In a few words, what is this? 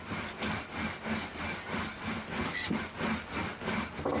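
dough board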